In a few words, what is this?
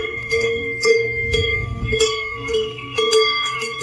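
cowbell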